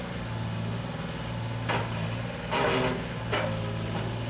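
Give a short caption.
Volvo EC25 mini excavator's diesel engine running steadily, its note swelling and dropping back as the boom, arm and bucket are worked.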